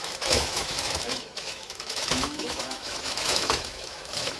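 Plastic bag crinkling and rustling in quick little clicks as puppies tug and chew at it, with a couple of short puppy grunts.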